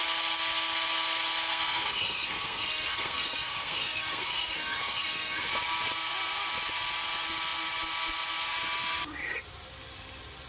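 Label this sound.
power sander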